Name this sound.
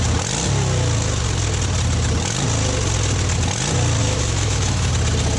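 engine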